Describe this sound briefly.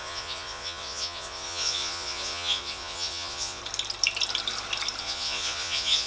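Plantain chunks deep-frying in hot oil in a stainless steel pot: a crackling sizzle that grows louder and fuller as more pieces go in.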